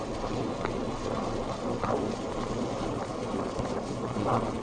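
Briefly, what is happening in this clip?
Steady droning road and engine noise of a car driving, heard inside the cabin.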